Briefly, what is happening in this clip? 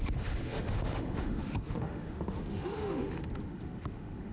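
Clicks and knocks of fishing gear being handled against a kayak's hull.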